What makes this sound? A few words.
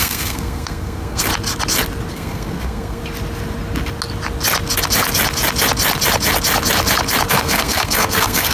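knife scraping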